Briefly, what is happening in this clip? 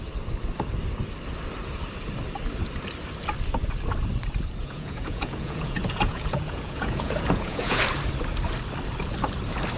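Wind buffeting the microphone over water lapping and slapping against the kayak's hull.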